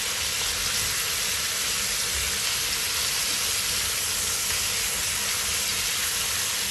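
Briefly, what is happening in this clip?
Chicken thigh pieces sizzling steadily as they fry in a hot wok.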